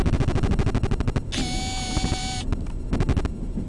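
A passenger train running: a fast, even clatter from the carriage and track for the first couple of seconds, then a steady, high train horn blast about a second long, followed by a short burst of clatter.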